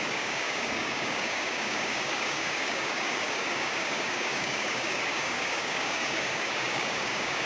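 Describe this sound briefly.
Rain falling steadily, an even hiss that holds unchanged throughout.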